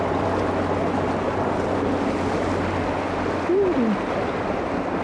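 Spring water rushing steadily over a small rocky cascade. About three and a half seconds in there is a brief sliding voice sound that rises and then falls, like a short exclamation.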